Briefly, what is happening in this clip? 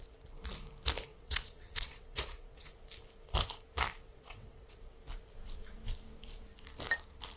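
Brush spreading thick gel over a mannequin's plastic face: sticky, wet crackles and clicks at an irregular pace, with a few light clinks.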